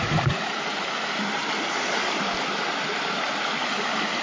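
Shallow creek water flowing over a rocky bed: a steady, even rush. A brief thump about half a second in is the loudest sound.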